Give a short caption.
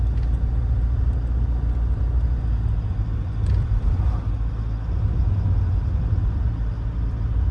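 Car driving on a paved road: a steady low rumble of engine and tyre noise heard from inside the cabin.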